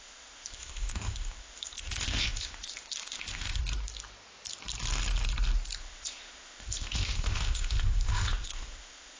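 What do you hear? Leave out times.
Close-miked ASMR water sounds.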